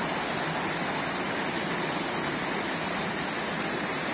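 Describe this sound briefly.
Mountain stream rushing over rocks: a steady noise of running water.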